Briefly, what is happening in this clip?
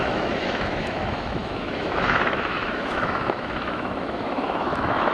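Light helicopter flying with an underslung load on a long line.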